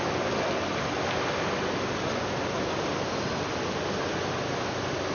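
Water curtain running: a steady sheet of falling water splashing down as an even hiss.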